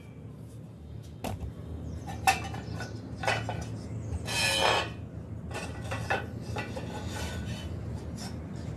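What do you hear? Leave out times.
Wooden handle being fitted into the eye of a steel grub hoe head, with a few sharp knocks and clinks of wood and metal.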